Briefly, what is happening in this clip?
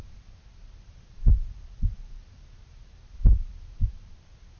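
Slow human heartbeat heard through a stethoscope on the chest.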